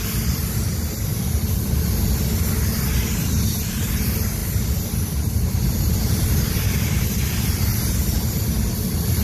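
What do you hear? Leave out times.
A gravity-feed air spray gun hisses as it lays down a pearl coat over white automotive basecoat.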